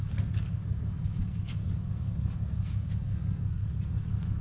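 Steady low rumble of an idling vehicle engine, with a few light clicks and taps over it.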